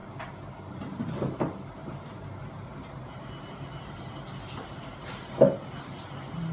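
A few knocks and clatters of hard objects being handled, the sharpest knock a little past halfway, over a steady low hum.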